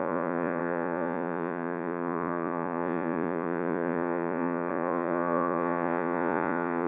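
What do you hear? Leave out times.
Steady street din of a busy pedestrian crossing: the murmur of a large crowd's voices over a continuous low rumble of city traffic and trains.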